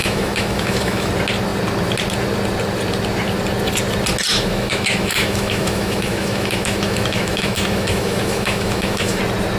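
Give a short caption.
Small, irregular clicks and ticks of a hex screwdriver turning an M3 bolt as a nut is screwed into a 3D-printed plastic adjustment wheel.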